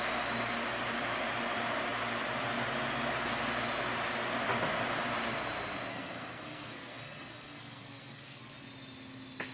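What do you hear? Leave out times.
Thermoformer (vacuum forming machine) running through its cycle.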